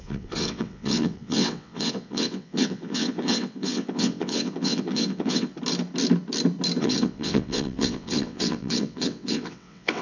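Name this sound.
ratchet wrench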